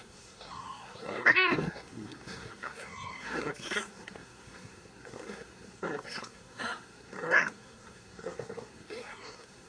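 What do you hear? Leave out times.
Cat meowing again and again.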